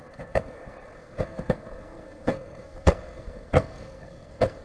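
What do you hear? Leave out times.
Fireworks shells bursting.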